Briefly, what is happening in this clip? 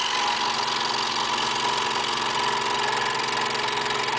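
Hegner scroll saw running steadily, its blade moving rapidly up and down.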